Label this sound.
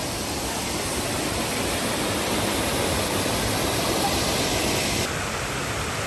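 waterfall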